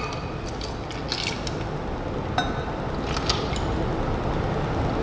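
A stirred cocktail strained from a mixing glass through a julep strainer over a large ice cube: a thin stream of liquid pouring steadily into the glass, with a few light clicks of the metal strainer against glass.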